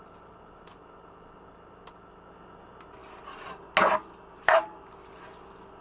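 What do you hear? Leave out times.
Spatula stirring minced salmon larb in a frying pan.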